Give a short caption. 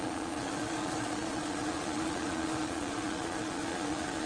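Shop vacuum drawing air through a dust-extraction nozzle beside a running drill press fitted with a plug cutter: a steady rush of air with a constant hum, unchanging throughout.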